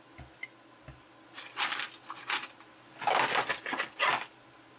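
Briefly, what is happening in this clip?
Rummaging out of sight while searching for a small tool.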